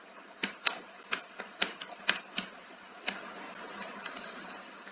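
Typing on a computer keyboard: about eight irregular key clicks, which stop a little over three seconds in, leaving a faint steady hiss.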